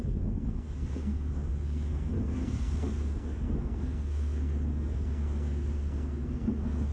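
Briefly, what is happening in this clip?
Small outboard-powered fishing boat running at speed: heavy wind buffeting the microphone over a steady engine drone and the rush of water.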